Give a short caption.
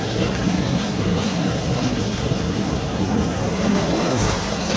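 Footsteps and the taps of trekking poles on a wet, slushy path, over a steady rushing noise, with scattered sharp clicks throughout.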